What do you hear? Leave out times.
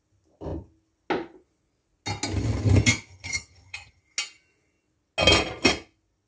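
Wire kitchen tongs knocking, scraping and clinking against an enamel pot in a series of separate clatters.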